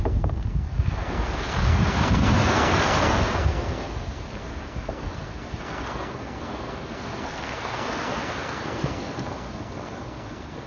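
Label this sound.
ocean waves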